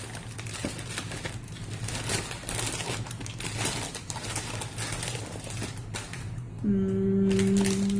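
Plastic snack wrappers and packets crinkling and rustling as hands rummage through a box of packaged snacks. Near the end a person hums a steady note for under two seconds.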